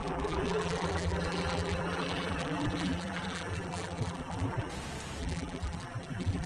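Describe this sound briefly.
Gusty wind buffeting the microphone during a severe thunderstorm, loud and uneven.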